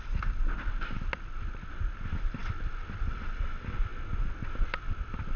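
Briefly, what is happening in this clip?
Specialized Stumpjumper mountain bike ridden fast over hard ground, heard from the handlebars.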